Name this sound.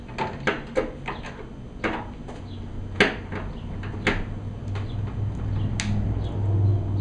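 handling noise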